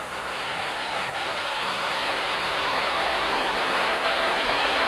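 Ocean surf breaking and washing onto a sandy beach: a steady rushing noise, slightly louder near the end.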